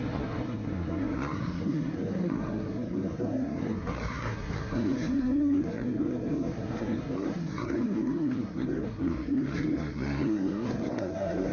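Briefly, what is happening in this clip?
Engine of an off-road race machine, heard from its own on-board camera, revving up and down continually as it is ridden hard through the course.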